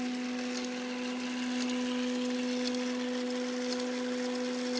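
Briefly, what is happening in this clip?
Small electric motor of a hobby robotic car-washer model running steadily with a constant hum.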